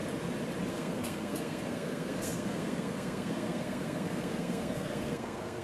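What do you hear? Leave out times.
Air-conditioning blower running steadily inside a MAX light-rail car, the retrofitted unit of a Type 1 car, heard as a broad, even rush.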